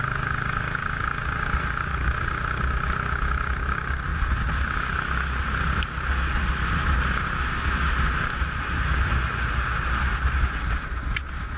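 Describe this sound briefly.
Go-kart engine running hard at racing speed, heard from on board with wind noise over the camera.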